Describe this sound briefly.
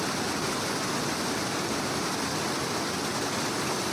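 A rocky creek rushing over stones: a steady, even roar of running water.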